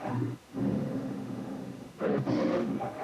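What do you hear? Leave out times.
The MGM lion's recorded roar from the Metro-Goldwyn-Mayer logo: two roars, each a run of short loud pulses.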